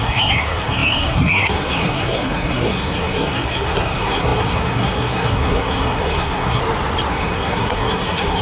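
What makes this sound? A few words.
robin nestlings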